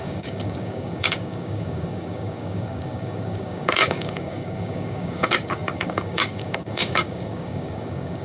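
Scattered sharp clicks and taps of small hard plastic craft items, a pen and a toy dog figurine, knocking on a wooden tabletop while modelling clay is shaped: one tap about a second in, a louder one near the middle, and a quick cluster near the end. A faint steady room hum lies under them.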